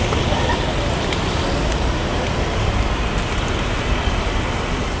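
Wind noise on the microphone of a camera on a moving bicycle, a steady low rush over city street noise.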